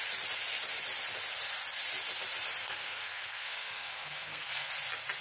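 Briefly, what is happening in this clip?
Green paste of coriander leaves, green chilli, garlic and ginger sizzling in hot oil with fried onions in a steel kadhai while a wooden spatula stirs it.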